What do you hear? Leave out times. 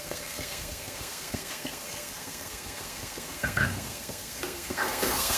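Chicken curry simmering and bubbling softly in a wide pan.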